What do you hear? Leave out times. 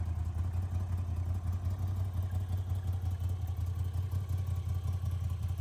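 Moto Guzzi V85 TT's 853 cc air-cooled, transverse 90° V-twin engine idling steadily, with a strong, even low note.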